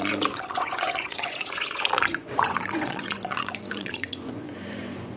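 Gypsum coagulant solution poured in a thin stream into a pot of hot soy milk, a faint liquid trickle that dies away near the end. It is the second dose of coagulant, added to curdle the still-liquid top layer of the milk into tofu curds.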